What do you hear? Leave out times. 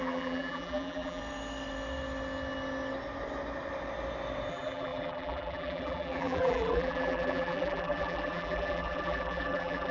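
Scania R580 V8 truck engine driving the Epsilon Palfinger crane's hydraulic pump, a steady whine.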